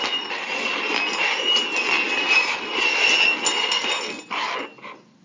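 Stainless steel cups being slid and shuffled across a wooden tabletop, a continuous metallic scraping and clinking with faint ringing, stopping abruptly about four and a half seconds in.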